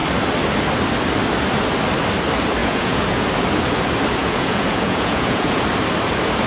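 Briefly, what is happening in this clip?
Small waterfall cascading over rocks: a steady, even rush of water.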